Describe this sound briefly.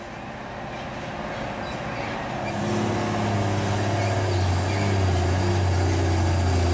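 Heavy diesel trucks passing on a hill road, their engines pulling with a low, steady note that swells as the truck nears.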